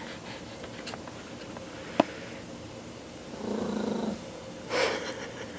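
Miniature schnauzer puppy growling: one low growl lasting under a second about three and a half seconds in, with a brief noisy burst just after it. A single sharp click sounds a little before the growl.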